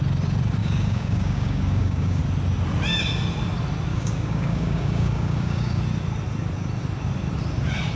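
Short, high-pitched calls from a baby long-tailed macaque: one about two and a half seconds in, then two more near the end. A steady low rumble runs underneath.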